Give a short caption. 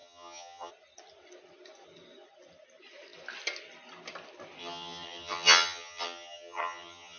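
A hand rubbing marinade paste over a whole chicken on a stainless steel plate, the plate clinking and clattering now and then.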